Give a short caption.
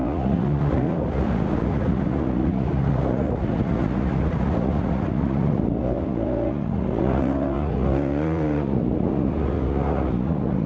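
Motocross bike engine heard from an on-bike camera, revving up and dropping back again and again as the rider accelerates, shifts and rolls off over the dirt track.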